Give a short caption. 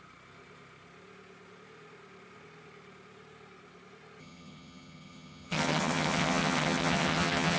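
Karakat all-terrain vehicle's engine running.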